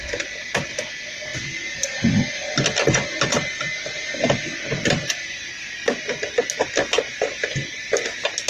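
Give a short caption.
Irregular light clicks and ticks of a screwdriver turning a T20 Torx screw out of plastic centre-console trim, over a faint steady hiss.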